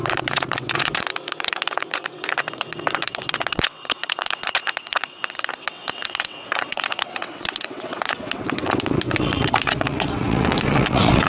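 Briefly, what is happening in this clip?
Hot sand and grain being stirred and scraped with a metal scoop in a large iron roasting pan, with dense rapid crackling from the corn kernels and chickpeas roasting in the sand.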